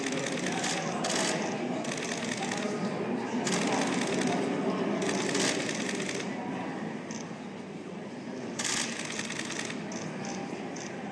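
Repeated bursts of rapid-fire camera shutter clicks, each burst lasting about a second, with a few single clicks near the end, over a faint murmur of voices.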